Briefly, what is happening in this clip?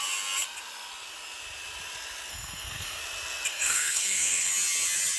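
Angle grinder with its disc cutting into a mounting lug on the cast housing of a Lexus RX 400h rear motor-generator drive unit: a loud, steady high-pitched whine with grinding noise.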